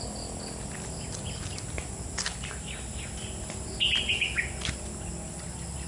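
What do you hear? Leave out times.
Rural outdoor ambience: a steady high-pitched drone of insects with a few scattered bird calls.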